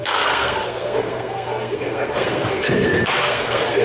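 Baseball bat hitting pitched balls in an indoor batting cage: a sharp crack about a quarter second in, then a louder hit near three seconds in with a brief ring and a second impact just after.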